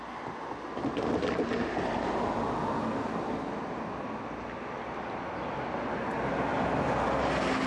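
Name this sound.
train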